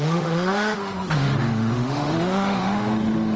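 Autocross race car engines revving hard under acceleration on a loose gravel track. The pitch climbs, drops abruptly about half a second in at a gear change, then climbs again and holds high.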